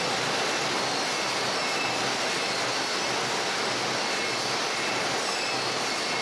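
Steady din of a wooden-crate production line running: machines and conveyors making a dense, even noise, with faint high whines that come and go.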